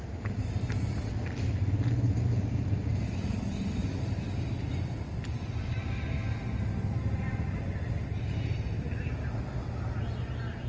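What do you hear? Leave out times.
Steady low rumble of a passenger train coach rolling slowly during shunting, heard from aboard, with a few brief clicks of wheels over rail joints.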